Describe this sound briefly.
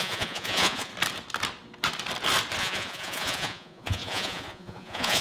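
Clear plastic vacuum-sealer bag crinkling and rustling as a chuck roast is pushed into it by hand. The crinkling comes in four stretches with short pauses between them.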